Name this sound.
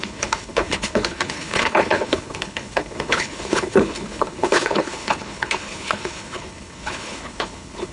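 vacuum cleaner casing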